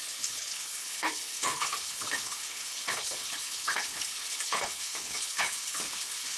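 Steady sizzle of fillet medallions and mushrooms frying in a pan. Over it come about eight irregular knocks and clinks as a spoon stirs vegetables in a steel saucepan.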